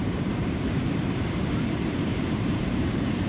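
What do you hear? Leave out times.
Ocean surf on a sandy beach: a steady, unbroken wash of breaking waves, heaviest in the low rumble.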